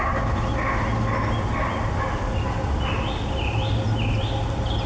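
Roe buck giving its alarm bark as it flees: a run of about six short, harsh barks about half a second apart, growing fainter over the first two and a half seconds. A few higher, rising whistled notes follow.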